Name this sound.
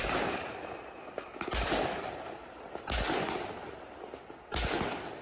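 fireworks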